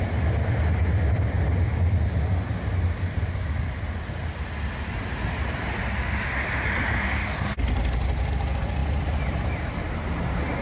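Street traffic: a steady low rumble of road vehicles, with one vehicle passing close about five and a half to six and a half seconds in. The sound cuts abruptly about seven and a half seconds in, and the traffic continues.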